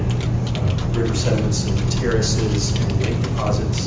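Computer keyboard typing, a run of light clicks, under a man lecturing in the room, with a steady low hum.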